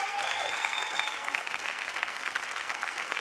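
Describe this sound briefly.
Theatre audience applauding steadily.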